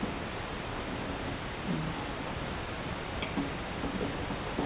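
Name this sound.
spoon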